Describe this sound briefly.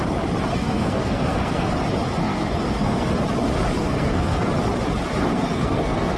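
Heavy surf breaking and churning over rocks.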